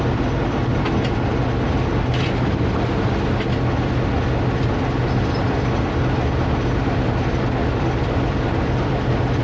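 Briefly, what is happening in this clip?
Sulzer 12-cylinder diesel engine of a 060-DA (LDE2100) diesel-electric locomotive running steadily under way, heard from the cab, with the wheels rolling over the rails.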